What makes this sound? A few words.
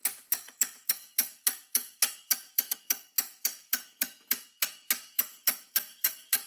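hammer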